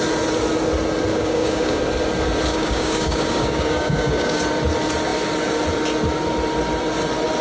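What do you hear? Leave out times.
Electric blower fan of a 6 ft inflatable Santa running with a steady hum, filling the nylon figure with air.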